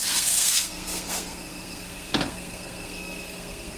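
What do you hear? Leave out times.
Compressed-air blow gun hissing loudly as it blasts brass chips out of freshly drilled holes to clear them for rigid tapping, with many small ticks through the blast.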